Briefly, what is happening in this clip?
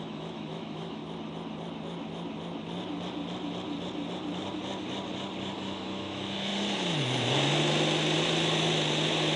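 Diesel pulling tractor engine held at high revs.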